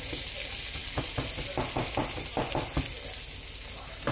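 Chopped onion and scallion sizzling in hot oil in a nonstick frying pan, a steady high hiss. Over it, about eight quick knocks in the middle and another near the end, the plastic cutting board tapped against the pan to shake off the last pieces.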